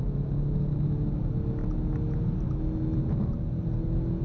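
The flash-tuned Audi SQ5's 3.0-litre twin-turbo V6 diesel pulling hard under full acceleration in fifth gear, heard inside the cabin, its revs climbing slowly.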